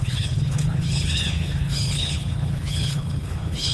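Baby long-tailed macaque screaming in a string of short, arching squeals, some coming several a second, as an adult macaque grabs and pulls it. A steady low hum runs underneath.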